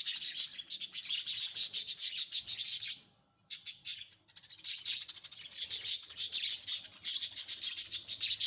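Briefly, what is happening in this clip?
A flock of budgerigars chattering and warbling, many birds calling at once in fast, high twittering.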